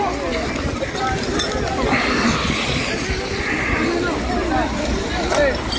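Many voices of a crowd talking and calling out over one another, with a rougher, hiss-like noise rising for about two seconds in the middle.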